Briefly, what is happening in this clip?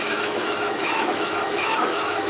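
A4 UV flatbed printer printing a jigsaw puzzle.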